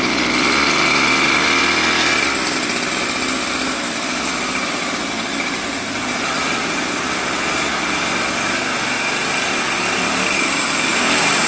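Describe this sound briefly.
Small gasoline engine of a radio-controlled buggy, running on biofuel, buzzing steadily with a high-pitched whine.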